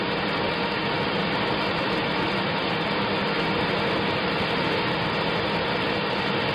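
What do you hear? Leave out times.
Kraft paper slitting and rewinding machine running steadily, a loud, even mechanical din as a wide paper roll is cut into narrow strips.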